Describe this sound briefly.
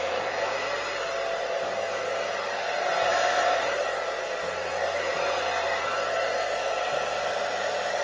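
Hot Tools hair dryer running steadily: a rush of air with a constant motor whine. It keeps running without cutting out while it is swung around the head, which is the test for its fault of switching off when moved.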